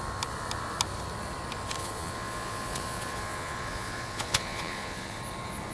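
Wind rumbling on the microphone, with a faint steady high tone and a few sharp clicks, the loudest about four and a half seconds in.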